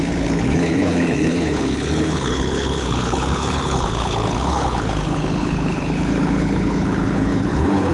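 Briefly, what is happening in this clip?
Gemballa Avalanche BiTurbo's twin-turbo flat-six engine idling steadily.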